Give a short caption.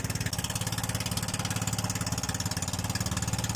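Small engine of an outrigger fishing boat running steadily under way, with the hiss of spray and wind from the bow cutting through choppy sea.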